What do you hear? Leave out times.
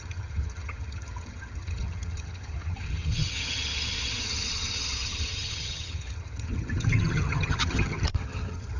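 Scuba diver breathing through a regulator underwater.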